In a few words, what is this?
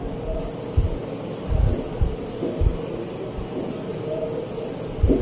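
chalk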